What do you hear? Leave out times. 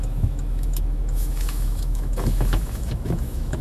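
Inside a stopped car's cabin: a steady low engine and fan hum, with a fast, even ticking throughout and a few brief knocks.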